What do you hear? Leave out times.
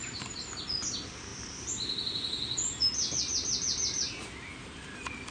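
Small songbirds calling in short high chirps.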